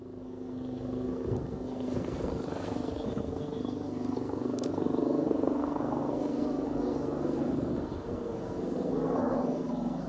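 Steady drone of a distant diesel locomotive's engine, swelling slightly about halfway through as the train approaches.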